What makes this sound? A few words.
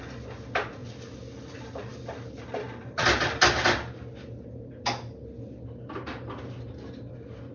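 spoon and pot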